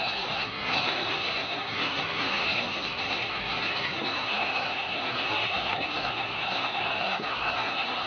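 Steady mechanical running noise with a few faint, steady whining tones and no breaks.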